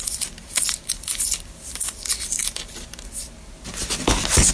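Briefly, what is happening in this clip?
Clear Scotch tape being pulled and torn from the roll and pressed and rubbed down onto a cardboard box, in a run of short rips and scrapes.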